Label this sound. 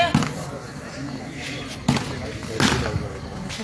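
volleyball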